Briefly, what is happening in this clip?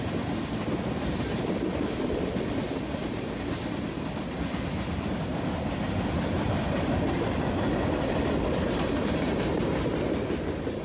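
Freight train's covered hoppers and tank cars rolling past, wheels clacking over the rail joints.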